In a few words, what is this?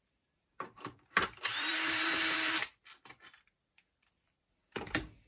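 drill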